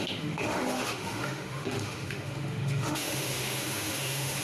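Spoon stirring thin tamarind gravy in a pan, sloshing and scraping irregularly. About three seconds in, this gives way to a steady bubbling hiss as the gravy boils.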